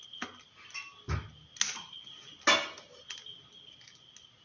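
Fingers picking and scraping crumbs off a plastic plate: scattered light clicks and taps, the loudest about two and a half seconds in, with a duller thump about a second in.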